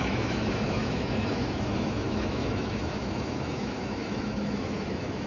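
Wood-Mizer LT15 band sawmill, driven by a 10 hp three-phase electric motor, cutting steadily through a big log: an even, continuous whir of the motor and band blade in the wood.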